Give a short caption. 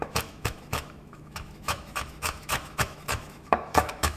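Kitchen prep of a nut filling.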